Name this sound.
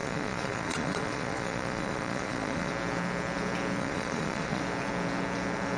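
machine hum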